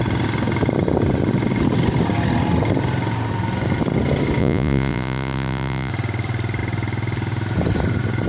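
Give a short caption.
Motorcycle engine running steadily while riding along, with a continuous low hum.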